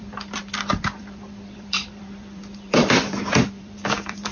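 Plastic disc cases and packaging being handled and set down on a table: scattered light clicks, with a few sharper clacks about two and a half to three seconds in.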